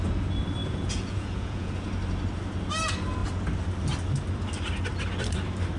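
A short honk-like animal call that rises and falls in pitch, heard at the start and again about two and a half seconds in, over a steady low rumble.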